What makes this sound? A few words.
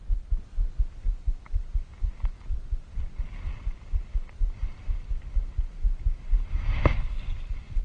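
fishing reel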